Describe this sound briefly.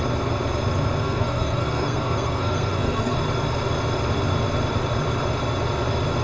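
Ryobi benchtop drill press running steadily, its glass drill bit grinding into a wet glass bowl.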